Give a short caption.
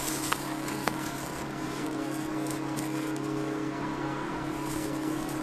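Steady machine hum of kitchen equipment.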